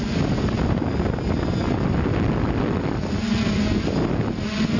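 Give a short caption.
Multirotor's motors and propellers running steadily with a hum, the rotor wash rushing over the camera's microphone.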